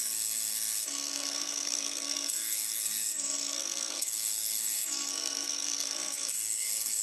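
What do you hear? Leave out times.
Small electric angle grinder with a thin cut-off (zip cut) disc running, quickly touching up the teeth of a portable bandsaw mill's blade one after another.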